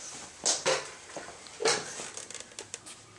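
A few knocks as a man steps onto a mechanical dial bathroom scale, followed by a run of faint light clicks.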